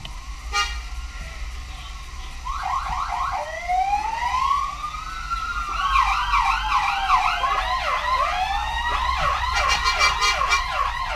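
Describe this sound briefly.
Several emergency-vehicle sirens sounding at once.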